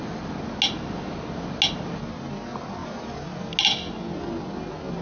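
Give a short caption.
Short test clicks from an audio/video sync app, played through SoundPeats TrueEngine 3SE earbuds to measure their Bluetooth latency.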